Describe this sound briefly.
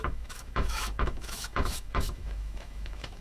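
Bristle brush sweeping dust off a balsa-wood wing frame: a run of short, irregular brushing strokes over the wood.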